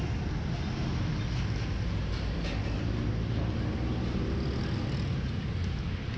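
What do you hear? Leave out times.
Steady road traffic rumble.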